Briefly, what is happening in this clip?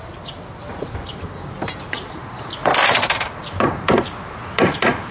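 Back of a hatchet knocking a tenoned wooden upright down into its mortise in a frame rail.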